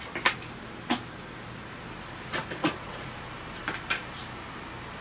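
A few short, light clicks and knocks, some in quick pairs, from handling a bottle of peanut oil before pouring it.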